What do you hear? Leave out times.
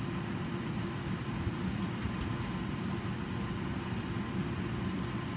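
Steady hum and rush of air from a running ventilation fan, even and unbroken, with a few faint ticks.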